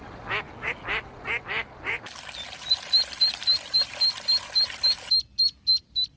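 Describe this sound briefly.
Ducks calling.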